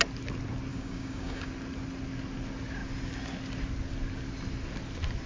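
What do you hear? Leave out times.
Steady low hum of a boat's motor.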